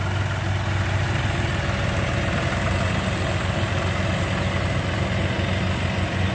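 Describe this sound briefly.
Diesel engines of a John Deere 4WD tractor and a Kubota DC-68 combine harvester running steadily under load while the harvester tows the mud-stuck tractor and loaded trolley free.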